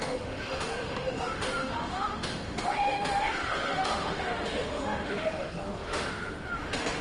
Khirki, New Delhi, Delhi, India - The street outside the old mosque
Life just outside the old mosque.